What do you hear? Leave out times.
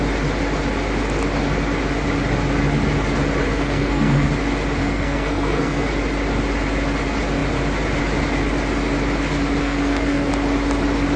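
Steady electric hum with a constant mid-pitched tone over a hiss of moving water, from aquarium pumps and filtration running.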